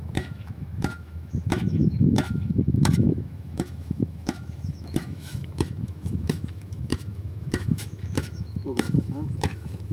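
A hand tool struck over and over at a steady pace, about three blows every two seconds, each blow with a short ring. A low steady hum runs underneath.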